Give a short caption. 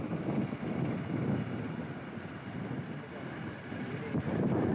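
Wind buffeting the microphone of a moving motorbike, a loud uneven rumble over the bike's running engine.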